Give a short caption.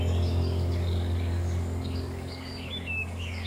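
Many small birds chirping over a low steady hum.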